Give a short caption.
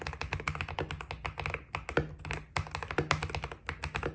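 Steady fast typing on a Keydous NJ80 mechanical keyboard with a steel plate, KTT Red Wine linear switches lubed with Krytox 205g0, 58g two-stage springs and PBT Cherry-profile keycaps: a dense, unbroken stream of keystrokes.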